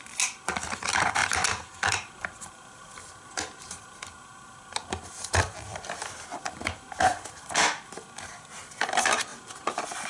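Hard plastic toy parts clacking and clicking as stacked plastic road pieces are packed into a plastic carrying case and the case is shut, a dense run of clicks at first, then single sharp clicks every second or so.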